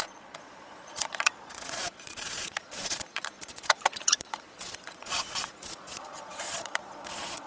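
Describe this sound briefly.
Workshop assembly sounds: scattered clicks and knocks of wooden birdhouse pieces and tools handled on a bench, with a cordless drill driving screws. A mitre saw cut.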